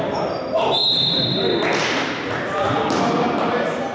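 Indoor basketball game in a gym hall: the ball bouncing on the hardwood floor and players' voices echoing, with a high squeal about a second in, typical of a sneaker on the court.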